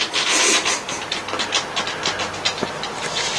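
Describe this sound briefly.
A monitor lizard's claws scrabbling on the glass and frame of its enclosure.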